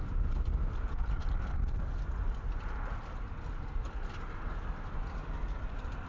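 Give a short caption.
DHC-3 Turbo Otter floatplane's turboprop engine running with the propeller turning as the plane taxis on the water. A steady rumble.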